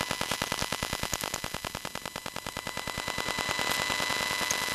Sound effects > Objects / House appliances
Electromagnetic Field Recording of WiFi Hotspot Alcatel HH71VM
Electromagnetic field recording of a WiFi Hotspot Alcatel HH71VM Electromagnetic Field Capture: Electrovision Telephone Pickup Coil AR71814 Audio Recorder: Zoom H1essential